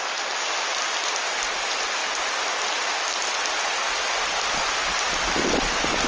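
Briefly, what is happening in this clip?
Heavy rain falling steadily on trees and leafy garden plants: an even, unbroken hiss of downpour.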